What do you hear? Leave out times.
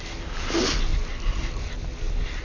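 Spinning reel being cranked steadily with its gears whirring and clicking as a hooked fish is reeled up on a bent ice rod.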